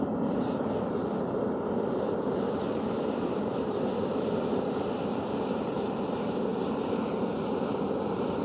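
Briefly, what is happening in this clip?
Gas-fired melting furnace burner running, a constant even rushing noise that holds steady throughout.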